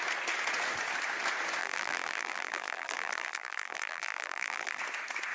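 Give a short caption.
Audience applauding.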